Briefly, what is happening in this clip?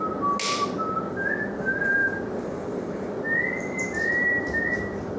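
A person whistling a slow tune, a string of short held notes stepping up and down in pitch, while working at a ceiling light fitting. A few sharp clicks and knocks come from handling the fitting.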